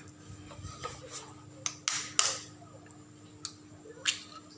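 Knife blade tapping a chicken egg to crack its shell: a few light taps, then louder cracks about two seconds in and again a little after four seconds.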